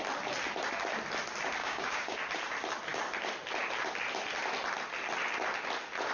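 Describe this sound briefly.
Audience applauding.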